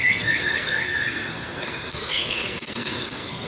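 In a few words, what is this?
leaf rustling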